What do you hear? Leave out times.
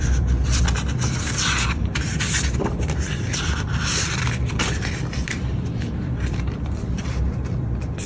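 Cardboard and paper packaging of an Apple Watch Ultra box being handled: card sliding and scraping, paper inserts and a booklet rustling and rubbing, with a few sharp knocks and clicks.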